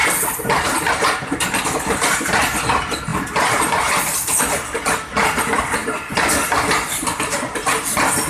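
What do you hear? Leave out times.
Passenger coaches of an express train rolling slowly past at close range. Their steel wheels on the rails and joints, and the running gear, make a dense, continuous metallic clatter and clanking that stays at the same level throughout.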